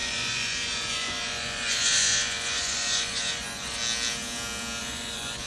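Electric shaver switched on just after the start and buzzing steadily as it is run over the chin, the buzz turning brighter and rougher for moments about one and a half and three and a half seconds in.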